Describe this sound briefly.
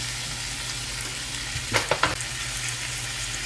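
Pork and onion sizzling in a frying pan, with scattered taps and scrapes of a silicone spatula as it is stirred.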